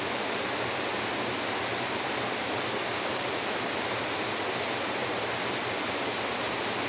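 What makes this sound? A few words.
waterfall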